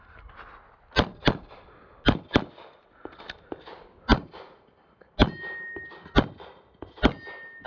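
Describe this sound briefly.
CZ Shadow 2 pistol firing, about twenty sharp shots that come mostly in quick pairs with short gaps between groups, as the shooter engages targets across a USPSA stage.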